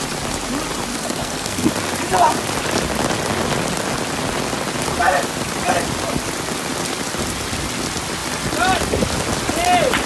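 Steady rain falling, with faint voices heard briefly a few times.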